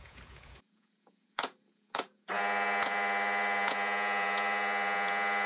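Motor of a small handheld power tool running at a steady speed for about three seconds, a constant whine that starts and stops abruptly. Two sharp clicks come before it.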